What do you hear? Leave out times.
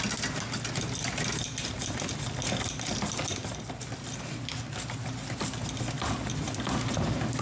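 Irregular clicks, knocks and rattles of plastic and metal parts as a dishwasher's motor and pump assembly and its wiring are handled by hand, over a steady low hum.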